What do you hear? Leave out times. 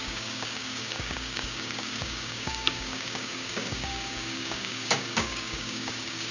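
Kung pao chicken stir-frying in a hot pan with a steady sizzle.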